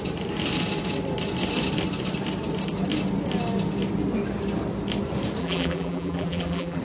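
Bus running along a road, heard from inside the cabin: a steady low engine and road drone with frequent short rattles and clicks from the body.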